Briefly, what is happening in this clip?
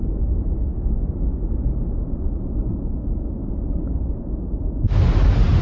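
Rumbling roar of rushing tsunami water.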